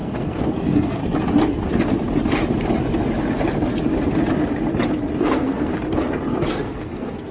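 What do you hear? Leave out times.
Shay geared steam locomotive running past.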